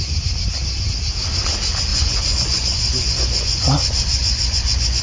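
A steady chorus of cicadas, a shrill high buzz with a fast pulsing texture, growing a little louder about one and a half seconds in.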